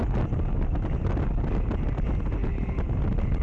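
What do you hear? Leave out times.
Heavy wind buffeting on the microphone over a motorcycle engine's steady drone, riding at highway speed.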